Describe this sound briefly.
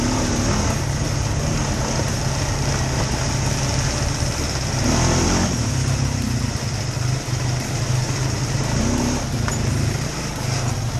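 ATV engine running under way on a dirt trail, heard from the rider's seat.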